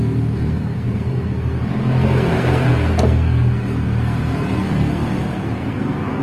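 Steady low engine-like hum in the background, with a single sharp metallic click about three seconds in as the scooter's gearbox cover is handled against the casing.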